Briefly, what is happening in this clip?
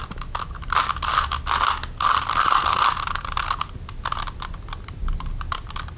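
Plastic 3x3 Rubik's cube being turned by hand.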